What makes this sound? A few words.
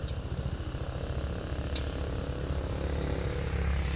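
vehicle engine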